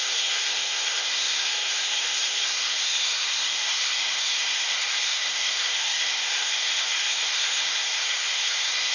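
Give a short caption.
Belt grinder running with a steady high whine while a Damascus steel lure blank is ground against the belt.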